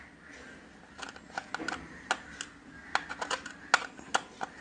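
Small, sharp clicks and taps at irregular intervals as wires and terminal screws are handled on a plastic electrical switch board, the loudest about halfway through and again near the end.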